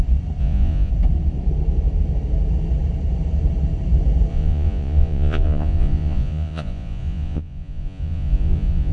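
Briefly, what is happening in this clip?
Steady low rumble of air rushing over the canopy of a two-seat glider in flight, heard from inside the cockpit, with a few faint clicks.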